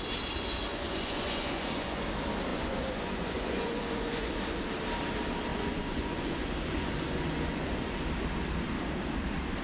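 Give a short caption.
Airbus A380's four Rolls-Royce Trent 900 turbofans running as the airliner taxis.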